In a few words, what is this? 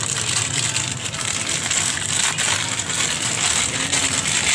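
plastic bag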